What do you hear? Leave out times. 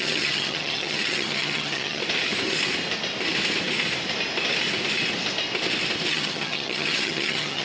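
Container freight wagons rolling past: a steady rumble with rhythmic clickety-clack of the wheels over the rail joints.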